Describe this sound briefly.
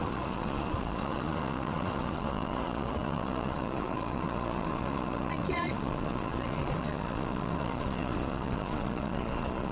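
InterCity 125 (Class 43) diesel power car pulling out and accelerating past.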